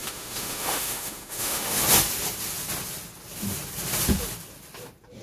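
Rustling and handling of bags and craft items being moved about, in irregular swells, with a couple of soft knocks.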